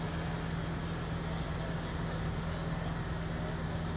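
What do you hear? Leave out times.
Steady drone of running engines, a constant low hum under an even wash of street noise.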